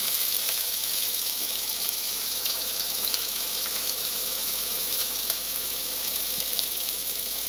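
Hot oil sizzling steadily in a kadai as chopped onions are dropped by hand into the tempering.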